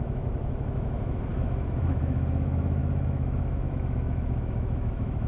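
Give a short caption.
Motorcycle engine running at low, steady revs while the bike rolls at town speed, heard from the rider's seat, with road and wind noise.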